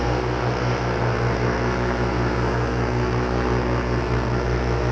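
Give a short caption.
Paramotor engine and propeller running steadily in flight, a loud, even drone with a fast pulsing beat.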